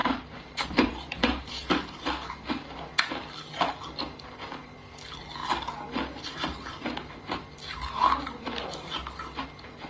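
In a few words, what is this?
ice chewing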